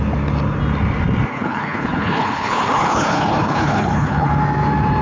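A motor vehicle's engine rumbling steadily, with a rush of noise that swells and fades about halfway through, as of a vehicle passing, and a steady tone coming in near the end.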